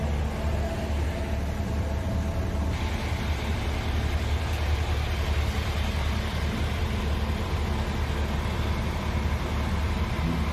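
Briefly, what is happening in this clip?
Scania R tractor unit's diesel engine idling steadily, a low even hum heard from inside the cab.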